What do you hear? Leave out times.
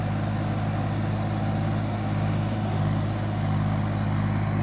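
Farm tractor's diesel engine running steadily under load while it ploughs a flooded paddy field, with mud and water churning under its wheels as it passes close.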